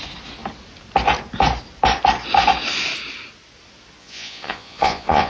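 Pen writing on paper: faint short scratching strokes, a cluster of four or five about a second in, then two more near the end.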